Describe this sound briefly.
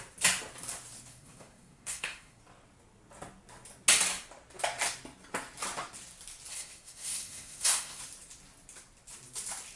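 Hockey card packs and cards being handled and opened by hand: irregular clicks, taps and short crinkling rustles, a few sharper than the rest.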